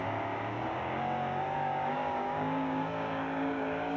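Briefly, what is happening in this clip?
Supercharged engine of a super modified 4x4 pulling truck running flat out under heavy load while dragging a pulling sled.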